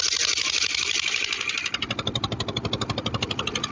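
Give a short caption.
A fishing launch's engine running steadily under way, with a fast, even pulsing.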